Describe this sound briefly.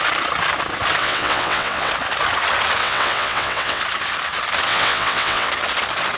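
Police helicopter hovering close overhead during a hoist rescue.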